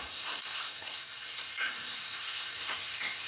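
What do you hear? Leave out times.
Onions and green chillies frying in mustard oil in a metal kadhai, sizzling steadily, while a flat metal spatula stirs and scrapes the pan.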